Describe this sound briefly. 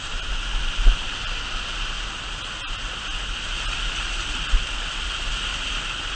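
Rushing river water running over cascades, a steady hiss, with uneven low rumbling on the microphone.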